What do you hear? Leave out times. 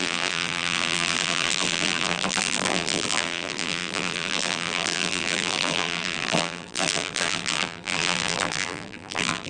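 Small die-cast toy cars clattering and clinking against one another as a pile of them is pushed and raced across a play table. The clatter is continuous.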